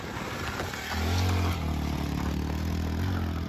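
Motorcycle engine pulling hard on an off-road stream-crossing trail, coming in loud and steady about a second in over a rushing noise of water and wind, then easing off near the end.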